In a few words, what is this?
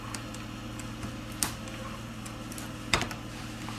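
pry tool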